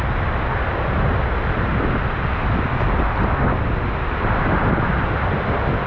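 Steady rushing noise of a river flowing over stones, even throughout with no separate events.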